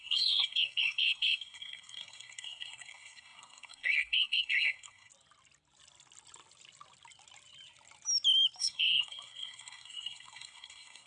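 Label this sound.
thrush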